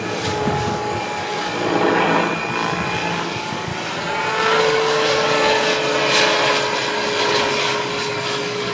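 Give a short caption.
Radio-controlled model helicopter flying overhead: a steady whine from its motor and rotor.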